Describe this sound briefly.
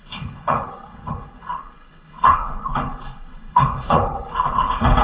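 Irregular knocks and rattles from a wire birdcage, several with a short ringing, as small birds hop and land on the bars and perches.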